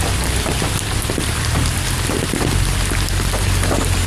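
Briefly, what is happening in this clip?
Steady rainfall: an even hiss with many separate drops ticking through it.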